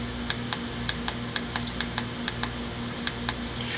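Small push buttons on a PWM signal generator module pressed repeatedly by a fingertip: a quick, irregular run of light clicks, several a second, stepping the duty cycle down from 100% toward 90%. A low steady hum runs underneath.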